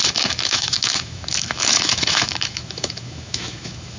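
Foil wrapper of a Pokémon trading-card booster pack being torn open by hand: a quick run of crinkly rips and crackles, loudest about one and a half seconds in, then dying down as the pack comes open.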